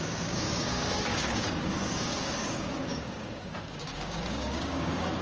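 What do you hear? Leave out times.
WhiteGMC side-loader garbage truck's natural-gas engine running and revving up and down as the truck works the curb.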